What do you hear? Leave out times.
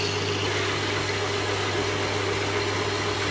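Hare and Forbes AL51G 9x20 metal lathe running steadily, a constant motor hum with a mechanical whir.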